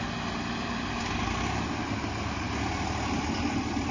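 Diesel tractor engines running steadily, the lead Swaraj 744 XT pulling a second tractor and a loaded trolley on a tow chain.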